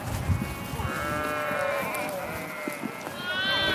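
A large flock of sheep bleating, many calls overlapping one another, getting louder about three and a half seconds in.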